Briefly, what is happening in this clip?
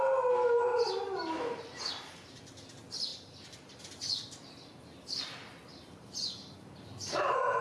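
Three long, drawn-out animal calls.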